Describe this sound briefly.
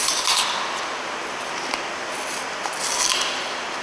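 Crisp crunching bites into a Red Delicious apple.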